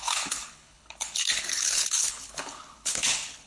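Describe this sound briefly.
Kitchen scissors cutting through the shell of a cooked king crab: a run of irregular cracks, snips and crunches as the shell splits.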